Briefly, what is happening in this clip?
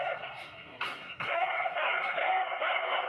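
Dog whining in a run of loud, high-pitched, drawn-out cries.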